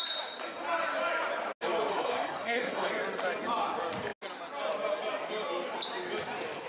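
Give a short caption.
Live high school basketball game in a gymnasium: the ball dribbling on the hardwood floor, a few short sneaker squeaks, and players and spectators shouting and talking indistinctly, echoing in the large hall.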